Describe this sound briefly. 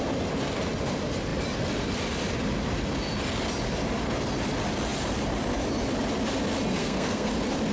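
A long freight train of boxcars rolling past close by, a steady loud rumble and clatter of steel wheels on the rails.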